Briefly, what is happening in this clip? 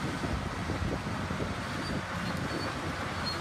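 Caterpillar 330BL excavator's Cat 3306 six-cylinder diesel running as the boom and arm are worked.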